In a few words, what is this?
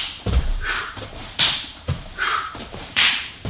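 foot slap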